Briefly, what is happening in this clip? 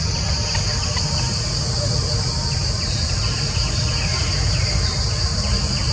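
Steady high-pitched drone of an insect chorus, with short falling bird chirps now and then, over a low steady rumble.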